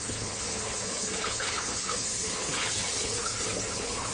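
Kitchen tap water running steadily into a plastic bucket of sliced potatoes as they are rinsed by hand to wash off the starch, with a few small splashes.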